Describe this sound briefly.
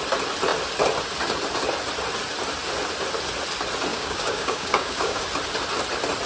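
Steady rain: a dense, even patter of many small drops falling without a break.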